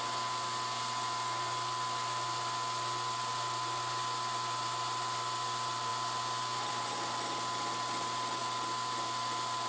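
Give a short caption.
Milling machine running, its cutter machining an aluminium plate.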